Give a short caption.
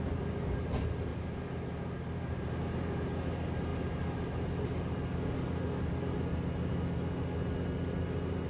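Inside a moving bus at highway speed: steady engine hum and road rumble.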